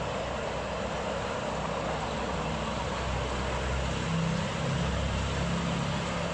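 Miniature ride-on train under way: the steady rumble of its carriages' wheels on the rails, with the low drone of its small petrol engine, an old ride-on lawn mower engine. The engine drone grows a little stronger about halfway through.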